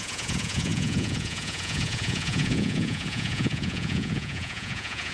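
Align T-REX 700 RC helicopter running on the ground with its rotors spinning: a steady, high-pitched drivetrain and rotor noise with a fine rapid flutter, over an uneven low rumble, as its gears are tested.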